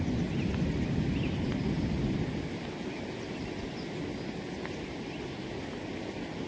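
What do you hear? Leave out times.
Outdoor background noise.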